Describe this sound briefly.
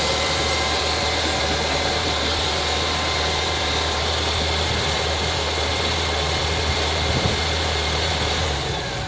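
Diesel engine of a tracked excavator running steadily.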